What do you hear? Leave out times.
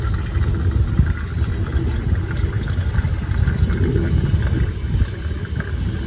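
Gasoline running out of the disconnected fuel line and old fuel filter in a steady pour, over a low steady rumble.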